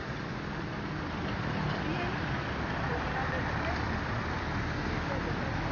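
Steady street traffic at a city intersection, with cars driving past close by.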